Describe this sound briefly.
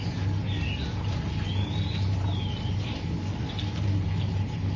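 Hands rubbing shampoo lather into a wet cat's fur, over a steady low hum, with short high bird-like chirps scattered through.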